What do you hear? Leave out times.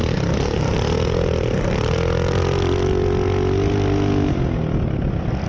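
Mini bike engine running hard under throttle with wind rushing over the microphone.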